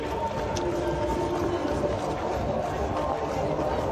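Steady street noise while running in a marathon field: a low rumble of moving air on a handheld phone's microphone, with footsteps and faint voices around.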